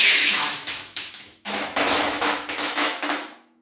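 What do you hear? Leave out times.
Clear packing tape being pulled off its roll in loud rasping strips and wound around a stack of cardboard boxes.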